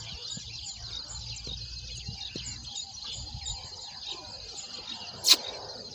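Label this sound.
man moaning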